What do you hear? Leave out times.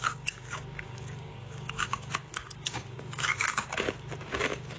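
Flaky freezer frost being bitten and chewed in crisp crunches, coming in clusters with short pauses, along with fingers scraping frost off a frost-covered humidifier. A steady low hum runs underneath.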